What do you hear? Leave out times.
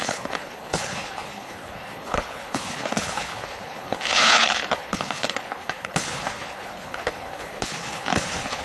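Aerial fireworks display.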